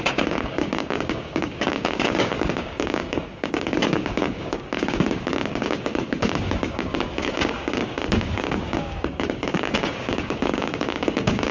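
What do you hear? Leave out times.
Fireworks display in full barrage: shells and crackers bursting in rapid, unbroken succession, one loud bang tumbling over the next.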